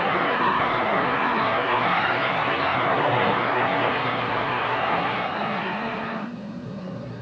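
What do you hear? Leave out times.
Steady, loud rushing noise of burning sour gas jetting from the blown-out wellhead.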